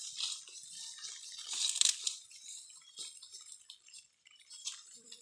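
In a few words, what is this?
grass rustling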